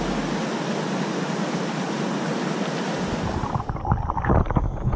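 Steady rush of river water tumbling over rocks. About four seconds in the sound turns muffled and gurgling, full of bubbles, as heard from under the water.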